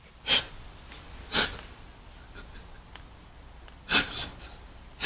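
A man's noisy breaths, five short sharp ones with faint breathing between.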